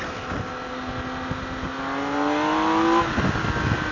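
BMW K1600 GT Sport's inline-six engine accelerating hard, its pitch climbing steadily for about three seconds, then dropping sharply at an upshift and starting to climb again.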